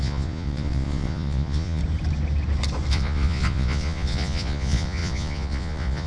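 Boxer-type dog panting on a leashed walk, over a steady low rumble, with a few short sharp clicks.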